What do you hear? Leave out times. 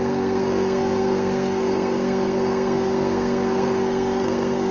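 SGS 100-litre electric air compressor running and pumping up its tank, a loud, steady drone with a strong hum.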